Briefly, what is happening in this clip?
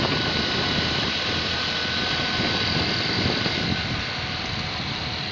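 Motorcycle running at speed along a road, its engine mixed with steady wind rushing over the microphone.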